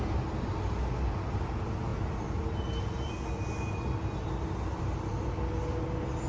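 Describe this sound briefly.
MTR Modernised Train (Metro-Cammell DC electric multiple unit) heard from inside the passenger car while running: a steady rumble of wheels on rail and running gear with a faint low hum over it.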